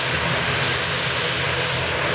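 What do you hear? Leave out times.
Airliner engines running loud and steady, a wide rush of noise with a few steady whining tones over it and no break.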